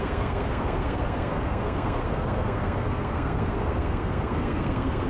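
Steady rushing of water flowing down a waterslide flume, a loud, even noise with no breaks.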